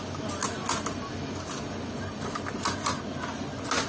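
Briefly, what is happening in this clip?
Irregular sharp plastic clicks and snaps from a Samsung NP300E4X laptop keyboard being pressed and pried out of its deck, its retaining clips letting go one by one. There are a dozen or more.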